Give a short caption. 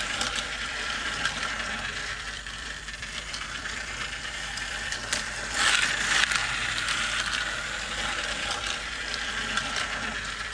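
Battery-powered plastic toy race track running: a steady whirring and clicking from its plastic gear drive as the toy cars are carried round.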